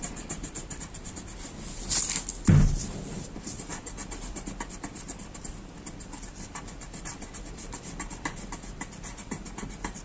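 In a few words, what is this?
colored pencil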